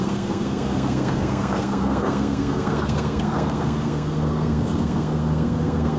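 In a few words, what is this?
engine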